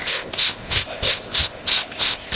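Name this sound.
fish scaling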